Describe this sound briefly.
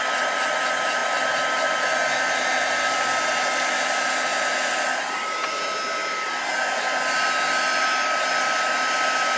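Handheld heat dryer running continuously, drying a paper craft piece: a steady rush of air with a high-pitched motor whine, its tone shifting slightly now and then.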